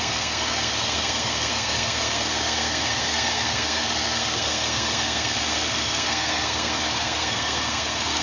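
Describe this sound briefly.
Air-cooled VW flat-four engine, a 2110 cc build, running steadily at a fast idle for new-camshaft break-in, its cooling fan and open exhaust header going with it. The sound holds even, without changes in speed.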